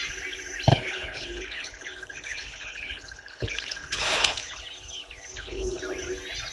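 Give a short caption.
Several birds chirping and calling in the bush.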